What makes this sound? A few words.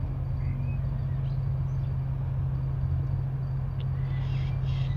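diesel train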